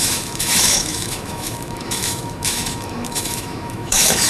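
Crispy rice cereal squares being stirred in a metal skillet, giving soft scraping rattles, with one sharp knock about four seconds in.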